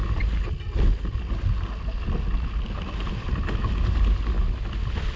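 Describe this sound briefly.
Mountain bike riding a trail covered in dry leaves: wind rumble on the action-camera microphone over the tyres rolling through the leaves.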